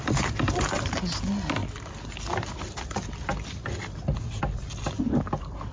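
Puppies being stroked and shifting about on a plastic tarp over dirt: soft rustling, scuffs and small scattered clicks. A brief high squeak comes right at the start, and a few faint low grunts follow.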